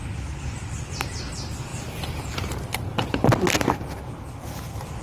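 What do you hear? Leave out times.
Handling noise.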